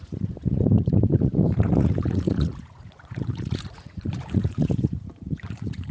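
Gusty wind rumbling on the microphone, rising and falling, with water sloshing around the wader in the shallows. It dips briefly about halfway through.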